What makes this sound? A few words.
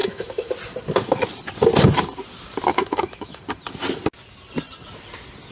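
cling film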